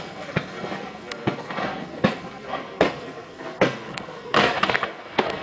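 Fireworks going off: irregular sharp bangs, roughly one every half second to second, with a denser crackling burst near the end.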